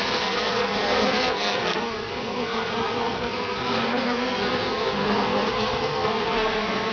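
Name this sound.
honeybee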